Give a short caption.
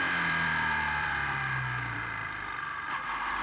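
Motorcycle engine running under load through a series of bends, the revs rising and falling as the throttle is worked, with a steady high whine and wind rush on the microphone.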